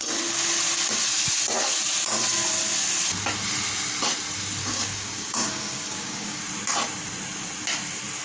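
Freshly chopped onions sizzling in hot oil in a metal kadai, stirred with a perforated steel spoon that scrapes and taps against the pan every second or so. The sizzle eases off slowly.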